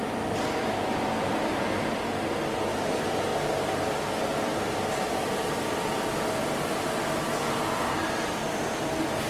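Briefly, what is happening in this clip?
Steady mechanical noise from an IEMCA bar unloader handling steel bars, with a hiss and background voices.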